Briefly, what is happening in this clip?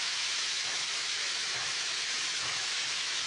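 Nickel Plate Road No. 765, a 2-8-4 Berkshire steam locomotive, working hard at slow speed.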